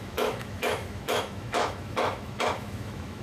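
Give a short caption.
The wooden end of a hammer handle taps a piston down its cylinder bore, seating the connecting rod onto the crankshaft rod journal. There is one light tap.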